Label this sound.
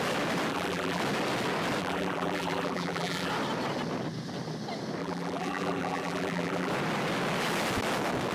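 roller coaster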